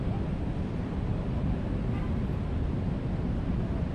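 Steady din of motorcycle and car traffic at a busy intersection, with wind buffeting the microphone.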